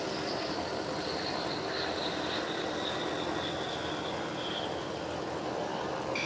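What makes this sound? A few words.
jet engine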